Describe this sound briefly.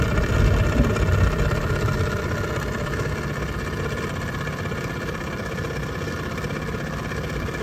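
Model stationary steam engine running steadily, its boiler fired by a hydrogen gas burner.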